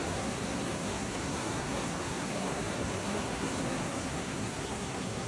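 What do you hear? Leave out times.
Steady rush of falling water from Aira Beck's cascades and the 20-metre Aira Force waterfall, an even noise with no breaks, its tone shifting slightly a few times.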